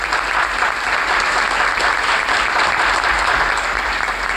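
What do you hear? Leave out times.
Audience applauding steadily after a poetry reading.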